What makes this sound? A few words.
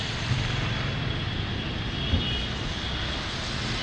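rain and traffic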